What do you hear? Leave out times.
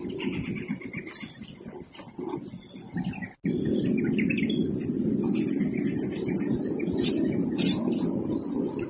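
Open-air ambience.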